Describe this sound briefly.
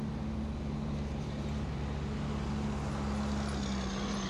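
Bicycle rolling along a cobblestone street.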